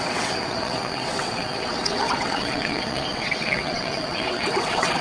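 Crickets trilling in a continuous high-pitched drone, with a few faint small clicks near the end.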